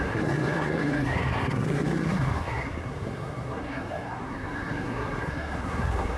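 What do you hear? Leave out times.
Busy street.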